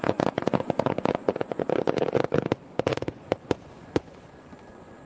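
Aerial fireworks bursting in rapid succession: a dense volley of bangs for about three seconds, then a few scattered single bangs, the last about four seconds in.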